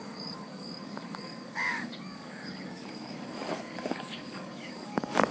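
Footsteps crunching and rustling through dry leaf litter and twigs, with a few sharp snaps in the second half. A bird calls once, briefly, about one and a half seconds in.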